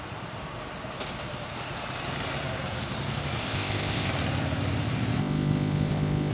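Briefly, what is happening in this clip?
Motorcade vehicle engines approaching.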